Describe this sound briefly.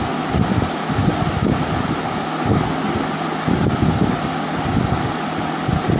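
Irregular low rumbling gusts over a faint steady hum, like air buffeting the microphone.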